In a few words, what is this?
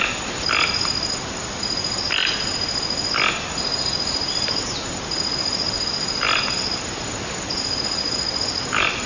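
toucan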